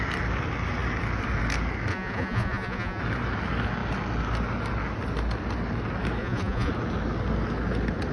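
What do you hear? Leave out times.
Model train rolling along its track.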